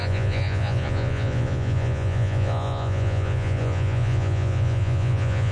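John Deere tractor's diesel engine running steadily as the tractor drives, heard from the driver's seat as a loud, even low drone.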